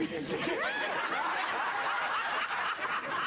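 People laughing, led by a high-pitched voice giggling in rising and falling peals from about half a second in.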